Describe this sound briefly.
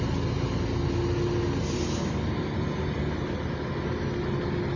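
Cabin sound of a LiAZ 5292.67 city bus on the move.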